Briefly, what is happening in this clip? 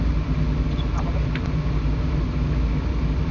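Kobelco 350 excavator's diesel engine idling steadily, with a few faint clicks.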